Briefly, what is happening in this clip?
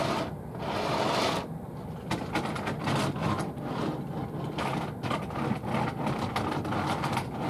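Irregular clicks, taps and rustles of model railway locomotives and coaches being handled and set onto the track.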